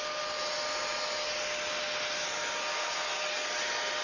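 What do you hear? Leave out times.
Hair dryer running steadily: a constant rush of air with a steady motor whine.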